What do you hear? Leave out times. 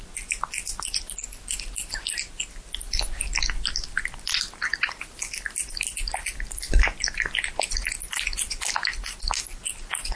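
A cat eating wet food from a glass plate, close up: a quick run of wet chewing, smacking and licking clicks.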